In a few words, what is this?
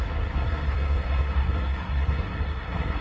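train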